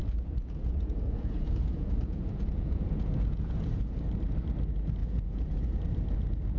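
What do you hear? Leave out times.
Airbus A320-232 cabin noise on landing: its IAE V2500 engines and a deep rumble as it touches down and rolls out on the runway.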